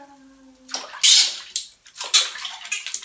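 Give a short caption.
Water splashing in a bathroom washbasin in repeated short bursts as a baby monkey is washed by hand, with the baby monkey's high cries among them.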